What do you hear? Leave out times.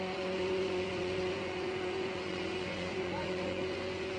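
Claas Crop Tiger 30 tracked combine harvester's diesel engine running steadily while the machine is driven slowly, a constant drone with a few steady tones.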